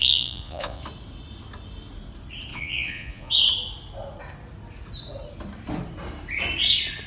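Oriental magpie-robin singing: a handful of short, clear chirped and whistled phrases a second or two apart, one of them a quick falling note, with a few faint clicks in between.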